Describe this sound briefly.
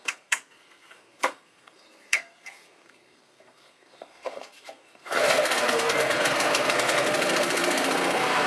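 A few sharp clicks.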